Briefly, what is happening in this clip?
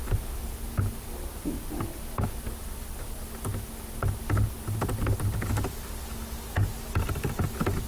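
Keystrokes on a computer keyboard: irregular typing with short pauses, a few keys struck noticeably harder than the rest.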